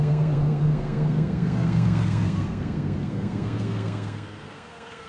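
A vehicle engine running low and steady, fading away about four and a half seconds in.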